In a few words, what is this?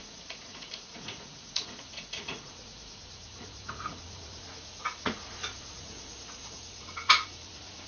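exhaust fan parts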